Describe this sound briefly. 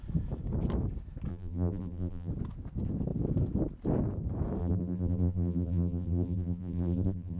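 Hooves of a mule and a horse walking over a rocky granite trail, a steady clip-clop.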